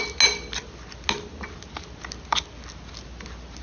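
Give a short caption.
A metal utensil stirring a thick, wet mix of melted butter, minced garlic, parsley and Parmesan in a bowl.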